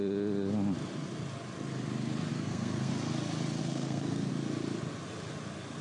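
Motorcycle riding through slow traffic: engine rumble mixed with wind and road noise, swelling between about two and five seconds in, then easing. A wavering, hummed drone cuts off about a second in.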